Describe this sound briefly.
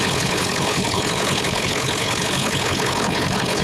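Ford 7.3 Powerstroke V8 turbodiesel idling with its valve covers off, the injectors and rocker gear exposed. It is firing on all eight cylinders now that the injector driver module has been replaced.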